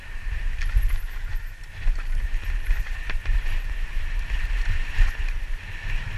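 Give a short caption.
Downhill mountain bike running fast over a dirt trail, heard from a helmet-mounted camera: heavy wind buffeting on the microphone with the rattle and rumble of tyres and bike.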